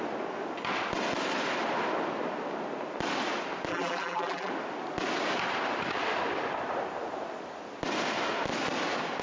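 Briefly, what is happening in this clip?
Aerial firework shells bursting overhead.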